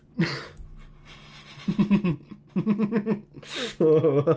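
A man laughing hard, stifled behind his hand: three short bouts of choppy giggling broken by sharp gasping in-breaths.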